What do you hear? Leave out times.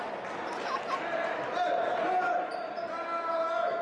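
Basketball game on a hardwood gym floor: the ball bouncing, with many short high sneaker squeaks and players and spectators calling out, all echoing in a large gym.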